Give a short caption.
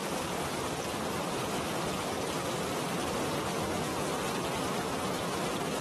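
Steady rain falling on rose bushes and a paved path, an even hiss without a break.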